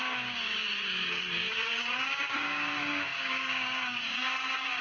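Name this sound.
racing drone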